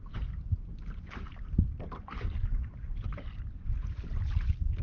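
Wind rumbling on the microphone, with small waves lapping and slapping irregularly against a boat's hull.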